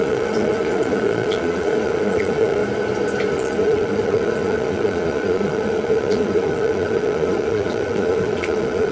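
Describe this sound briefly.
Toilet cistern refilling after a flush: water running steadily through the fill valve with a steady hum-like tone in the rush and small scattered drips.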